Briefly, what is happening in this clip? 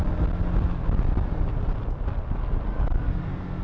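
Honda CBR125R's small single-cylinder engine heard from the rider's position under heavy wind noise on the camera microphone.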